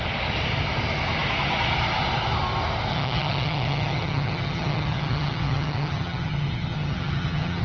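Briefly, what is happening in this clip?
Jet engines of an Airbus A330-200F freighter climbing away after takeoff.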